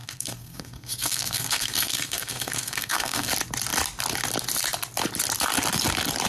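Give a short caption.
Foil wrapper of a baseball card pack being torn open and crinkled.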